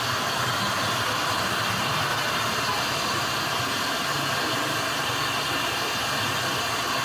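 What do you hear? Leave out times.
Steady roar of a gas wok burner, with noodles and sauce sizzling in the wok.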